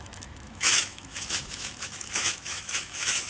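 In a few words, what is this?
plastic bag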